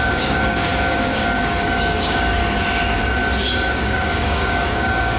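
Level-crossing warning signal sounding a steady two-pitch tone, over a low steady rumble.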